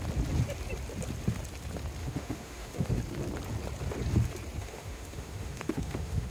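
Heavy rain falling on the sea and on an open rowing boat: a dense hiss full of sharp drop hits, with irregular low rumbles and a few louder knocks.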